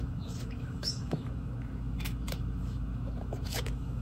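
Oracle cards being handled: a few light clicks and soft slides as a card is lifted off the deck, over a steady low hum.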